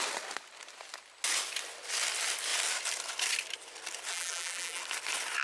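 Dry fallen leaves crinkling and rustling under hands working among them to cut mushrooms with a knife. A sudden crackle comes about a second in, and several sharper crackles follow.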